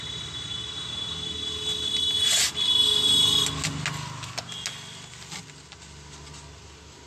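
Hands handling a small power-supply circuit board and fitting a wire-harness connector to a main board: a handful of sharp plastic clicks and knocks around the middle, over a steady low hum.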